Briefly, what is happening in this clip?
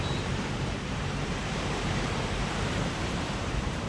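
Small ocean waves breaking and washing up on a sandy beach.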